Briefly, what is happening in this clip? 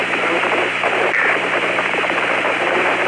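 Hiss and static of the Apollo 16 air-to-ground radio channel between transmissions.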